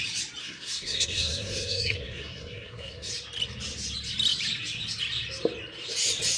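Budgerigars chattering and chirping continuously in high-pitched calls, many birds at once.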